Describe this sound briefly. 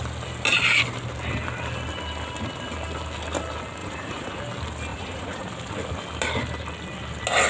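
Metal spatula scraping and clanking against a metal wok while stirring chopped squash, string beans and eggplant, about a dozen irregular scrapes over a steady sizzle of frying.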